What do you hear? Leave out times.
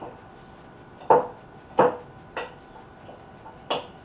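Metal fork mashing and stirring butter with garlic and rosemary in a glass mixing bowl, the tines knocking against the glass in irregular taps, about seven in all.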